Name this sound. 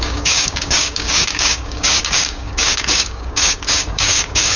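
paint spray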